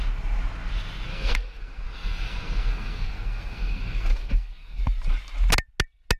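Riding noise of a downhill mountain bike picked up by a helmet-mounted action camera: a steady low rumble of wind on the microphone and tyres rolling over paving, with a sharp knock about a second in. In the last second the sound breaks into a string of sharp clicks with silence between them.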